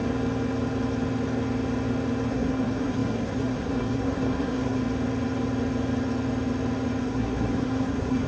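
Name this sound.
milling machine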